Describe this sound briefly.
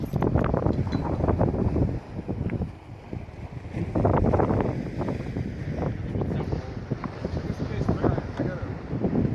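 Gusty wind buffeting the microphone in uneven surges, with crunching from footsteps on loose stones and rubble.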